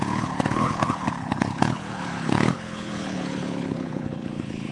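Vertigo 300cc two-stroke single-cylinder trials bike engine on the throttle during a wheelie, with a rapid, uneven popping through the first two or three seconds, then settling into a steadier note that sinks a little in pitch as the bike pulls away.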